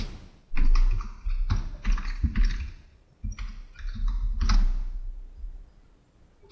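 Computer keyboard typing: an uneven run of keystrokes with a short pause about three seconds in, thinning out near the end.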